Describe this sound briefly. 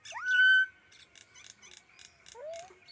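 Common mynas calling.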